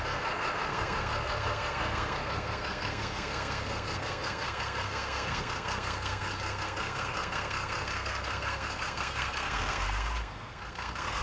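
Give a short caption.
Chevrolet Kodiak dump truck's engine running steadily, with a heavy low rumble that swells and drops.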